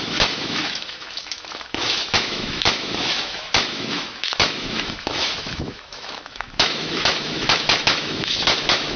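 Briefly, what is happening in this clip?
AR-15 rifle fired rapidly in quick strings of shots, with short pauses between the strings.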